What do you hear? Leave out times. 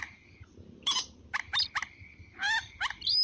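Lure recording of sintar crake and moorhen calls mixed together.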